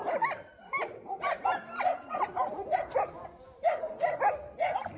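Several dogs barking and yipping in quick succession, with a woman laughing over them.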